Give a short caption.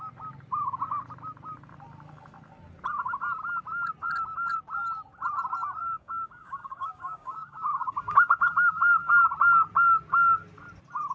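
Zebra dove (perkutut) cooing.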